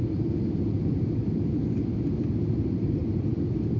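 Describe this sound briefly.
Steady low cabin noise of an Airbus A320neo in flight, the rumble of its engines and the airflow heard from a window seat over the wing, even and unchanging throughout.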